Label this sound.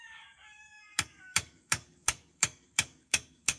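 hammer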